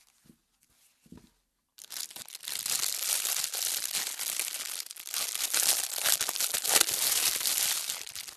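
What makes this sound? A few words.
plastic wrap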